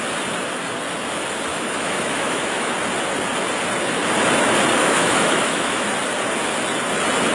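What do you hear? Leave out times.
Water pouring through the open crest gates of a large dam spillway: a steady rush of falling water and spray that swells louder a few times.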